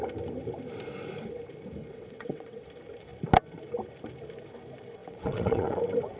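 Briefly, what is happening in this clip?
Scuba diver's regulator breathing underwater: a short hiss with each inhale and a gurgling rush of exhaled bubbles, with long gaps between breaths, over a steady hum.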